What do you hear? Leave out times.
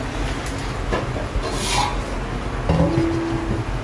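Steel cooking pot and plate knocked and scraped as cooked rice is tipped out of the pot: a few sharp clinks and knocks.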